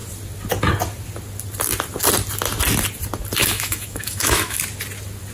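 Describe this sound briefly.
Sticky clicks and crackles of glossy slime and soft clay being handled: slime pulled out of plastic cups and clay peeled up by hand, with occasional plastic taps. The clicks come irregularly throughout, a few of them louder.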